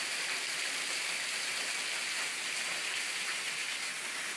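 Hailstones pouring in a steady stream off a gutter clogged with hail and landing on a pile of ice, with more hail falling around in a dense, steady hiss of small ticks.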